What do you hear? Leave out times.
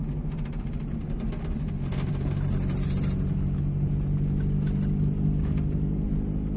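Vehicle engine running steadily while driving over a rough dirt road, heard from inside the cabin, with road noise and scattered knocks from the bumps.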